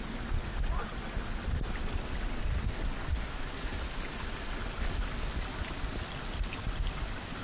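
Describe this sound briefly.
Water pouring steadily from a spring fountain's pipe spout into a stone trough, with frequent low thumps of wind on the microphone.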